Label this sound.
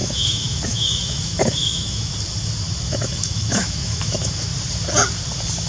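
monkey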